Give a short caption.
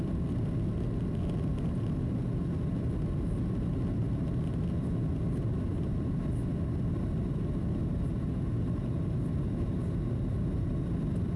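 Boeing 737 cabin noise in flight, heard from a window seat over the wing: a loud, steady low rumble of jet engines and airflow, with a faint steady hum above it.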